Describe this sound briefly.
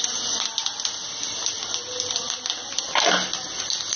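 Cumin seeds crackling in hot oil in a kadhai: scattered sharp pops and ticks at irregular intervals over a faint sizzle, as the seeds temper.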